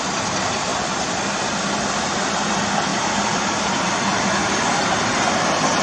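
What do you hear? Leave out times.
Steady traffic noise from a convoy of garbage trucks, compactor and container trucks, driving past along the road below with their diesel engines running.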